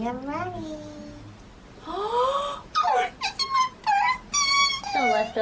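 Women's wordless high-pitched vocal sounds: a sliding 'ooh' with the pitch going up and down, then a rising call and a run of short, excited squeals, breaking into a laugh at the end.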